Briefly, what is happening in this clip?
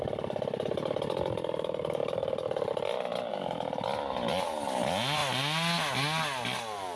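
Two-stroke chainsaw cutting through sengon logs, its engine revved up and down over and over so the pitch keeps rising and falling.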